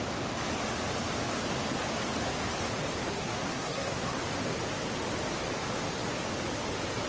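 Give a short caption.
Steady rushing of water: a small waterfall pouring over a stone weir and a shallow stream running fast over rocks.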